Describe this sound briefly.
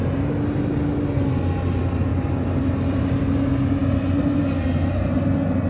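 Hyundai 220L crawler excavator's diesel engine running steadily under working load, with a higher whine that rises and falls slightly in pitch as the machine moves.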